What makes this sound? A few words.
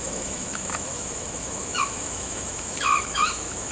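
insects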